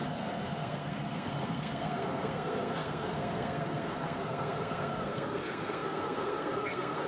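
Automatic shirt-ironing machine running: a steady mechanical rushing noise with a faint hum held over it and a few light ticks.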